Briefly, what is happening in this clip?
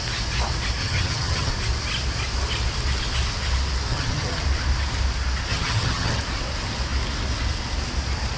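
Outdoor park ambience heard from a moving bicycle: a steady hiss with a gusting low rumble of wind on the microphone, and faint chirps over it.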